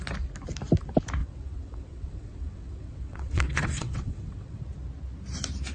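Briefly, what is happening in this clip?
Clear plastic banknote sleeves and polymer notes crinkling and rustling as they are handled, in short irregular spells with sharper crackles.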